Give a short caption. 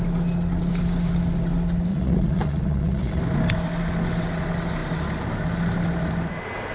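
Lagoon 400 catamaran's inboard diesel engine running steadily in forward gear, pushing the fendered bow against the quay on a spring line so the stern swings out.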